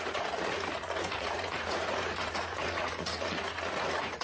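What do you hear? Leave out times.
1973 Nishijin Model B pachinko machine being played.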